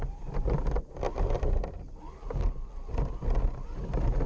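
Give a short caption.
RC rock crawler's motor and drivetrain running under load, with its tyres and chassis scraping and knocking against rock, heard through a camera mounted on the truck.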